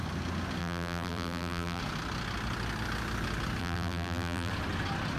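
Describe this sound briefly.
Large truck engine idling steadily, a low continuous hum, with road traffic going by.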